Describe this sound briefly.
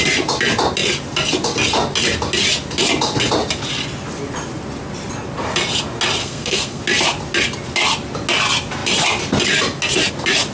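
A metal ladle scraping and clanking against a large 50 cm wok, in quick runs of strokes, as a stir-fry is scooped out and plated.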